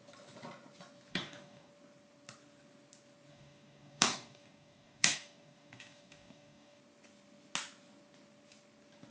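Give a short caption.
Wooden pieces of a ROKR LK701 mechanical-gears locomotive puzzle kit tapping and clicking as they are handled and fitted together.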